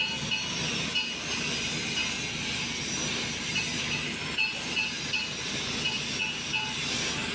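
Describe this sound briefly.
Handheld angle grinder grinding the weld on a 24-inch steel pipe joint.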